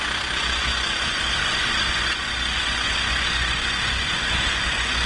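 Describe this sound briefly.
A 270 cc four-stroke rental kart engine running hard at race speed, heard from on board the kart.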